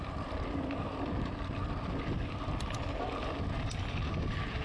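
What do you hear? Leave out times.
Wind noise on the microphone of a camera riding a mountain bike, over the rumble of its tyres rolling on a dirt trail, with a few small clicks and rattles from the bike.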